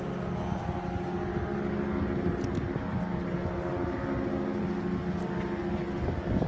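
An engine running steadily at one unchanging pitch.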